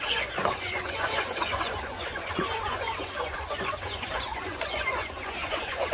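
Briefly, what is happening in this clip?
A large flock of chickens clucking and chirping without a break while they crowd in to eat scattered feed.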